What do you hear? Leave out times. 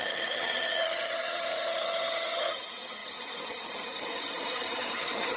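Elmos 209 small metal-cutting band saw running at top speed.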